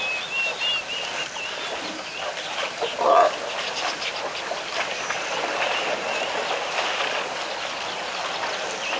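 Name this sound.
birds and elephants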